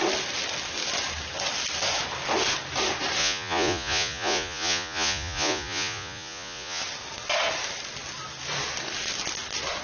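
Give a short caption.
A rolled chapati being laid and pressed by hand on a hot iron tawa over a gas stove.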